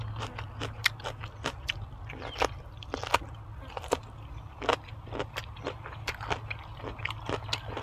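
Close-up chewing and biting of food: irregular sharp clicks, several a second, over a steady low hum.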